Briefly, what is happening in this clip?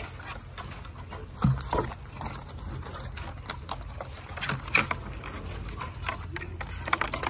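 Thin black ash splints clicking and rustling against each other as they are bent and woven into a basket, in scattered short clicks over a steady low room hum.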